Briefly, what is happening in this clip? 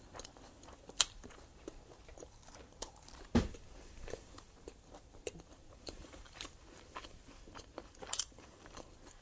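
Close-up chewing of crunchy breaded fried shrimp: faint, irregular crunches and small mouth clicks.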